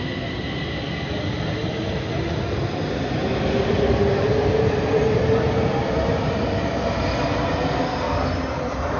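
Stockholm metro (tunnelbana) train pulling out of an underground station: continuous wheel and car rumble with an electric motor whine that rises in pitch as it accelerates. It is loudest about three and a half to four and a half seconds in, then eases off as the train goes into the tunnel.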